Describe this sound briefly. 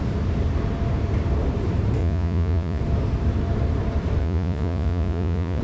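Long station escalator running: a steady low rumble with a faint, steady tone over it.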